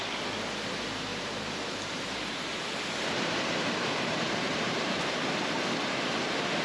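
Steady rushing noise of wind and sea surf, with no distinct events; it grows a little louder about three seconds in.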